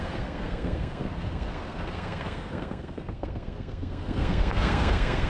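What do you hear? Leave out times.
Wind rumbling on an action camera's microphone while skiing downhill.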